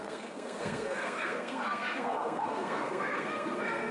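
Overlapping voices of several people talking at a gathering, including high-pitched voices.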